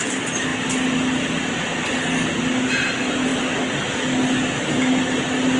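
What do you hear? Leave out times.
LZ-7 straight-line wire drawing machine running.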